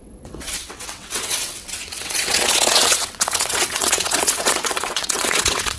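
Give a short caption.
Plastic snack bags crinkling as they are picked up, moved and set down on a pile of other bags, in bursts that come and go. A few light taps come first, as picture frames are handled.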